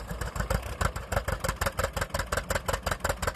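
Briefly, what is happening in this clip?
Two tractor engines working hard against each other under load: a Farmall M's 4BT Cummins four-cylinder turbo diesel and a John Deere G's two-cylinder engine, the exhaust pulsing rapidly.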